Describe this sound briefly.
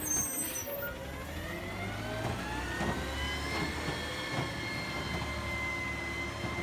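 Garbage truck's engine and drivetrain whine as it pulls away.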